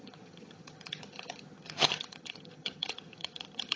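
Clear plastic packaging bag around a squishy toy crinkling as it is handled, in scattered light crackles, with one louder crackle about two seconds in.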